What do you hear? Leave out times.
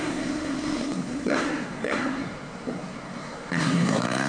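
Motocross dirt bike engines revving hard under acceleration, the engine note climbing in rising sweeps again and again, with abrupt changes in loudness between passes.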